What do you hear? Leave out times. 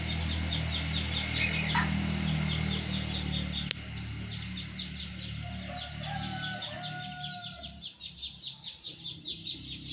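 Chickens clucking.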